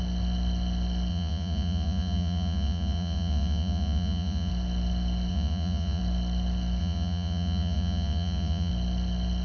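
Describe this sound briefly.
Steady mechanical hum of a saltwater aquarium's pumps and powerheads, heard through the water: a deep drone with several steady whining tones above it.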